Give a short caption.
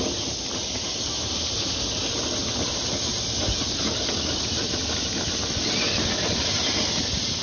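Steady high-pitched chorus of night insects, with a few scattered sharp clicks and knocks.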